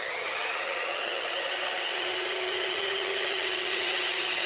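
Chop saw motor spinning up, its whine rising briefly, then running steadily as the blade is brought down into an 80/20 aluminum extrusion; a lower steady tone joins about two seconds in, and the sound cuts off suddenly near the end.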